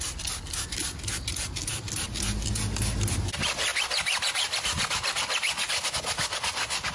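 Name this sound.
scrub brush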